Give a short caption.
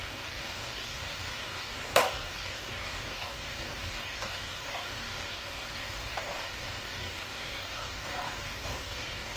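Steady frying hiss from food in a steel wok on the stove, with a few short clinks and scrapes of a metal spatula stirring in it.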